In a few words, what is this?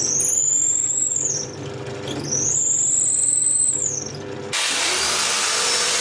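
power tools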